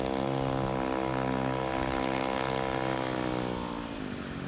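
Heavily modified Honda PCX 175 scooter's single-cylinder engine pulling away at a steady high pitch, fading with distance until it drops out about four seconds in.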